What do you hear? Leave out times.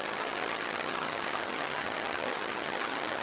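Shallow river rapids rushing over rocks, a steady, even water noise.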